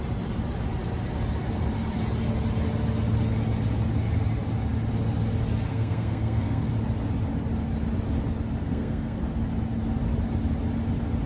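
Engine drone and road noise heard inside a vehicle cruising on a highway: a steady low engine hum over the rush of tyres and wind.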